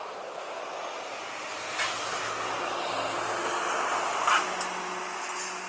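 Jet engines of an Airbus A320-family airliner on final approach: a steady rushing engine noise that builds as the aircraft nears and eases slightly near the end, with a low hum coming in about halfway. Short sharp clicks sound about one and a half seconds in and, loudest, about four seconds in.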